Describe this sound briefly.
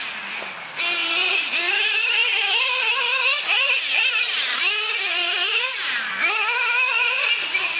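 Traxxas Revo RC monster truck's small nitro engine revving up and down as the truck is driven, its pitch rising and falling over and over, with short drops when the throttle is backed off.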